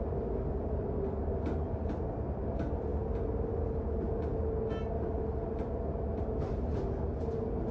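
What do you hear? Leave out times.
Scania K280UD double-decker bus cruising at highway speed, heard from inside the lower deck: a steady engine and drivetrain drone with a whine that wavers slightly in pitch, over low road and tyre rumble.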